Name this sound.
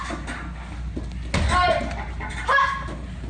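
child voice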